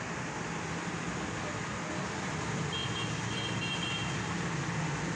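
Steady outdoor wash of rain and road traffic noise, with a few short high beeps or chirps a little past halfway.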